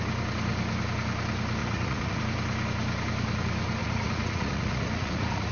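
Swaraj 744 XT tractor's three-cylinder diesel engine running at a steady speed, an even low hum that does not change.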